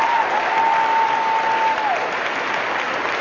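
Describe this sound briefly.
An audience applauding steadily, with two long held cheers rising above the clapping.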